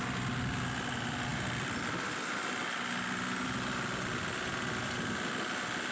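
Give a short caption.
Kubota compact tractor's diesel engine running steadily under load as it drags a leveling harrow through a flooded rice paddy, its pitch wavering slightly.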